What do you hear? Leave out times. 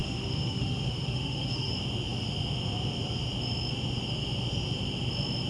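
Night insects, crickets, chirping steadily.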